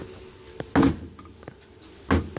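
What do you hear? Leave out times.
Caravan kitchen cupboard doors being opened and shut: a handful of sharp knocks and clunks.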